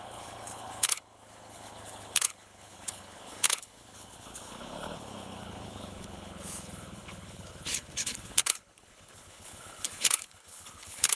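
A motor engine running steadily with a low hum. It drops out about a second in and comes back for a few seconds around the middle, with sharp clicks at intervals.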